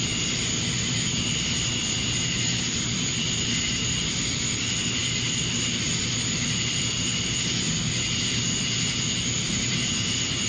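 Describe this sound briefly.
Summer night chorus of insects: a steady high drone with a trilling call that pulses on and off at regular short intervals, over a steady low hum. No thunder stands out.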